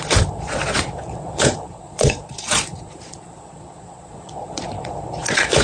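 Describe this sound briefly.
Pink glitter slime squeezed and kneaded by hand, giving bursts of sharp wet clicks and crackles in clusters with short pauses between them.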